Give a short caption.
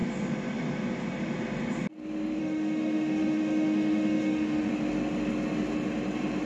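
Ninja air fryer running.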